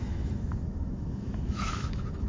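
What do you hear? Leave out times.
Battery-powered heater just started up, running with a steady low rumble.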